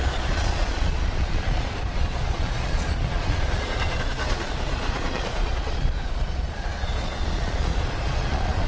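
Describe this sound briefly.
CSX freight train rolling past close by: steel wheels clattering over the rail joints with some wheel squeal, a steady loud rumble of passing cars.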